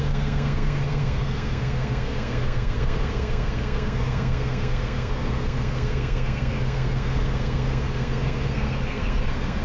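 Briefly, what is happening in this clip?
Jet airliner engines running with a steady low hum and rumble.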